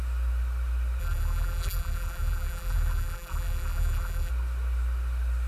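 Steady low hum, with one small sharp click about one and a half seconds in as the figure's plastic arm piece is handled.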